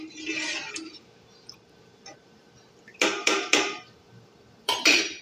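Metal spoon stirring milk in a metal pot, scraping along the pot and knocking against its side: a softer scrape about half a second in, then a quick run of loud clinks and clatters later on and once more near the end.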